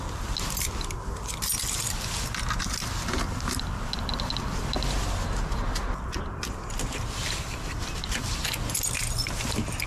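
Irregular plastic and metal clicks and clinks from a Thule roof-mounted bike carrier being unclamped and lifted off the car's roof bars, some with a short metallic ring.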